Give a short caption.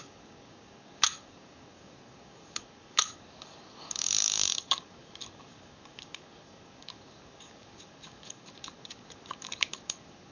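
A 1970s Daiwa Silver 1300C fixed-spool spinning reel worked by hand.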